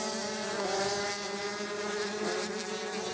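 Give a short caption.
Motocross bikes racing on a sand track, their engines held at high revs. The whine steps and glides up and down in pitch as the riders change gear.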